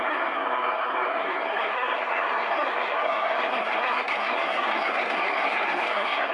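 Metal lathe running with its spindle turning, the cutting tool chamfering the end of a rod. From about one and a half seconds in until shortly before the end, a harsher, higher cutting noise joins the steady machine sound as the tool bites into the metal.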